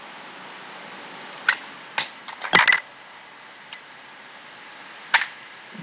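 A few sharp clicks and taps of makeup tools being handled as a brush is swapped for a liquid eyeliner pen, the loudest a quick cluster of clicks about two and a half seconds in and one more click near the end. A steady faint hiss runs underneath.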